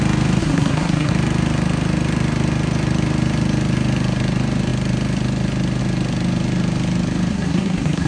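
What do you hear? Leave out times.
Simplicity Coronet rear-engine riding mower's engine running steadily while mowing, slowly fading as the mower drives away.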